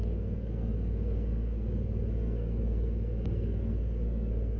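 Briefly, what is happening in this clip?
Avro Anson's twin seven-cylinder Armstrong Siddeley Cheetah radial engines running in a steady low drone with an even, faint pulsing beat.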